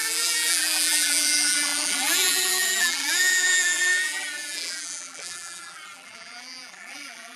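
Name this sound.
nitro RC car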